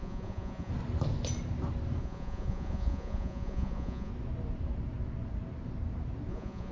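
Two sharp thuds of a futsal ball being kicked, about six seconds apart. A short metallic clink follows the first. A steady low rumble lies under both.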